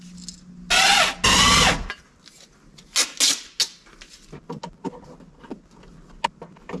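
Cordless drill driving screws in two short bursts about a second in, followed by sharp clicks and small ticks of screws and a screwdriver as a switch plate goes onto the electrical box.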